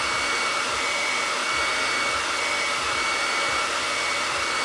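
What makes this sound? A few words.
hair dryer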